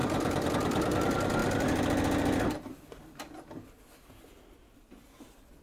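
A computerized sewing machine stitches in a fast, even run of needle strokes for about two and a half seconds, then stops abruptly. It is top-stitching along the edge of bias tape on cotton fabric.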